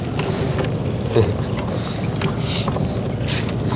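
Small fishing boat on the river while a net is hauled in: a steady low hum with one sharp knock about a second in.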